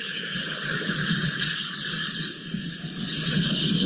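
Steady rushing noise of wind and rain at the camera's outdoor microphone, with no distinct calls or knocks.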